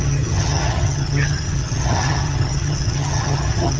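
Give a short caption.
Insects chirping steadily in a fast pulsing high trill, over a steady low rumble.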